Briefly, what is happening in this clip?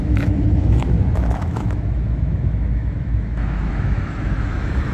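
2016 Audi A6's 2.0 TDI four-cylinder diesel engine running at idle, a steady low rumble.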